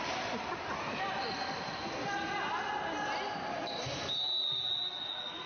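Several voices of players and spectators talking and calling out over one another in an echoing gym hall. Near the end a steady high tone sounds for about a second.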